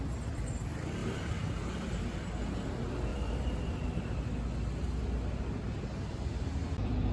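Street traffic on a busy city road: car engines and tyre noise blending into a steady low hum.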